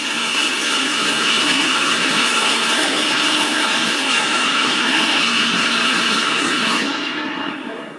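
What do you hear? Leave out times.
A sustained, noisy drone with many held pitches from the TV episode's closing soundtrack, played through the computer speakers.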